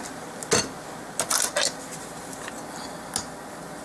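Small knocks and clicks of craft supplies handled on a work table: a sharp click at the start, a louder knock just under a second in, a quick run of clicks about one and a half seconds in, and one more click near the end.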